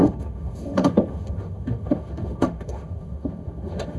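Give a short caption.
Irregular clicks and knocks of hand work at the top opening of a truck's fuel tank as it is being changed, parts and tools knocking against the tank.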